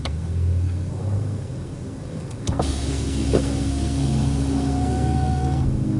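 2014 Chevrolet Cruze passenger power-window motor, commanded from a scan tool, running with a low hum as it drives the glass up. A click comes about two and a half seconds in, then the motor runs again, driving the glass down, with a steady low hum and a faint whine.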